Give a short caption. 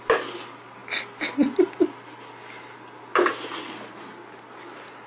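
Cat clambering on a microwave and rummaging in a kitchen cabinet, giving a run of irregular knocks and clatters.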